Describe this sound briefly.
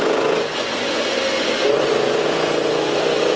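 Sport motorcycle's engine running.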